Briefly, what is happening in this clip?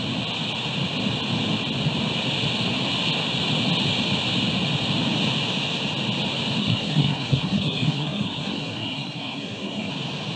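Wind buffeting an outdoor camera microphone in rain.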